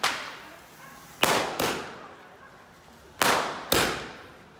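Firecrackers going off: five sharp bangs at uneven intervals, in two pairs and a single, each trailing off over about half a second.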